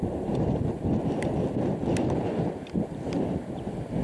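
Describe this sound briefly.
Strong wind buffeting the microphone: a loud, gusty low rumble.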